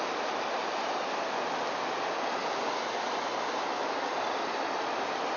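Steady rush of water pouring out of concrete storm-drain culverts into a canal.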